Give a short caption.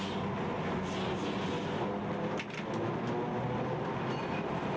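Lisbon electric tram running on street rails, heard from the driver's cab: a steady layered whine from the motors and gearing, with a few sharp clicks and rattles.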